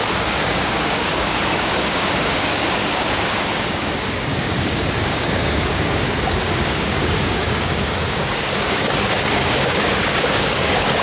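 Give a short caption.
Shallow rocky creek running over small cascades.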